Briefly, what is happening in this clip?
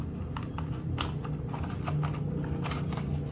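A stiff pleated paper lampshade being handled and worked onto a thin wire frame: irregular light clicks and crinkling of the paper folds.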